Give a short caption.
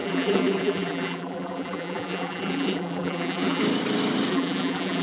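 Roughing gouge cutting a spinning mahogany and spotted gum blank on a wood lathe, truing the octagonal blank round: a loud, continuous rasping cut over a steady low hum.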